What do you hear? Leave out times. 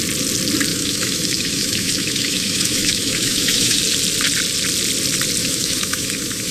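Striped bass fillets frying in melted butter in a nonstick frying pan: a steady sizzling hiss full of small crackling pops.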